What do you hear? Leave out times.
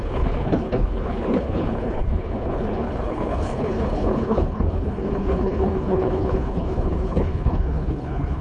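Hankai Tramway Mo161-class tram running, its nose-suspended (tsurikake) traction motors giving a steady hum over the wheel-on-rail noise.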